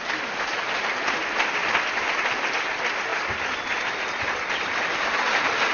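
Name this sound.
applause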